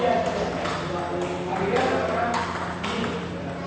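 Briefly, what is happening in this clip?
Table tennis ball being hit back and forth: sharp clicks of the ball off the paddles and bouncing on the table, in irregular runs of rallies.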